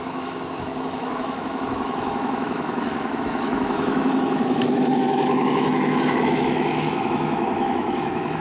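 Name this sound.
model truck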